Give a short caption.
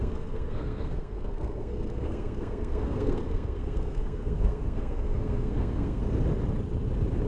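BMW R 1250 GS boxer-twin engine running steadily at low riding speed on a sandy dirt track, with a low rumble and road noise throughout.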